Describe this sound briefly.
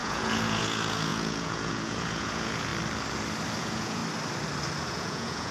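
Roadway traffic with a bus's diesel engine running close by.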